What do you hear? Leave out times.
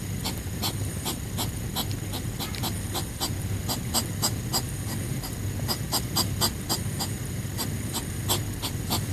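Hedgehog courtship huffing.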